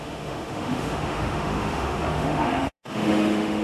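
Low background rumble, like traffic passing outside, that swells about a second in, with faint voices in the background; it breaks off abruptly just before three seconds and resumes as a steadier hum.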